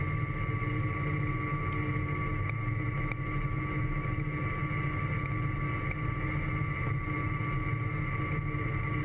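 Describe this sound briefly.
Farm tractor running at a steady pace through corn stubble: a constant low engine rumble with a steady high-pitched whine over it, unchanging throughout.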